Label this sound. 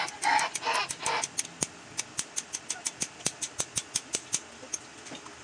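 ground clamp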